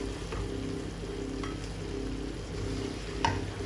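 Food sizzling in a frying pan while being stirred, with a utensil knocking against the pan a few times; the loudest knock comes about three seconds in.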